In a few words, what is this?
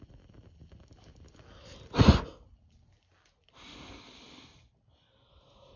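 small fire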